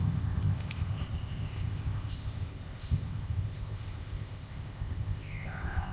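Steady low outdoor rumble, with a few faint, short, high bird chirps and a brief pitched call just before the end.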